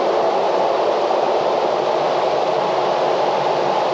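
Electric floor fan running, a steady even whoosh with no change in level.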